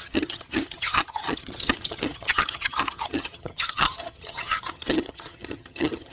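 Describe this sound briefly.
Hard clear ice being chewed and crunched right at a clip-on microphone.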